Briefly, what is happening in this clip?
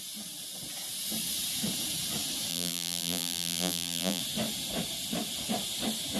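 Narrow-gauge steam tank locomotive starting away. Steady steam hiss gives way to loud blasts of hissing steam from the open cylinder drain cocks, one with each stroke and coming quicker.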